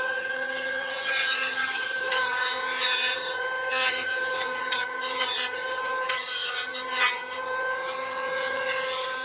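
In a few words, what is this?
power tool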